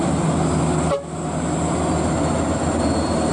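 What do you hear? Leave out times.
Diesel engine of a loaded Mitsubishi Canter dump truck pulling uphill, a steady, loud drone with passing motorbike and traffic noise.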